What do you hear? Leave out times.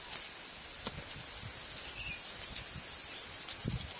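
A steady, high-pitched chorus of insects droning, with occasional faint clicks and a few soft thumps.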